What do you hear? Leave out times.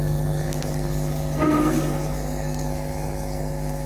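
Steady electrical hum from the amplified sound system.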